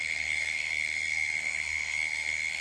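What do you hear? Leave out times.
Night chorus of calling animals at a waterhole: a steady, shrill, high-pitched trilling that does not let up, with fainter higher trills layered above it.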